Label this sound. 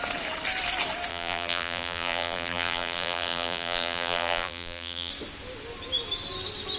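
leaves rustling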